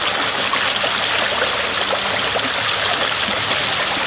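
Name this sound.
stream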